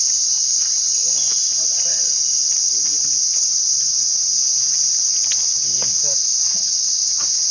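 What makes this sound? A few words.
insects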